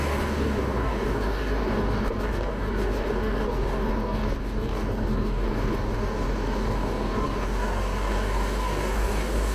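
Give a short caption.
Infiniti Q50 wheel running in its wheel well at driving speed: a steady, loud rumble of tyre and road noise with a faint steady hum above it, the wheel noise in question.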